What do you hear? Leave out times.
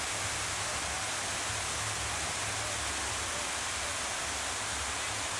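Whitewater rapids rushing loudly and steadily.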